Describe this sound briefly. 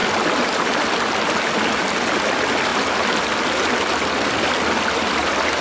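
A natural stream flowing steadily, a constant rush of running water with no change in level.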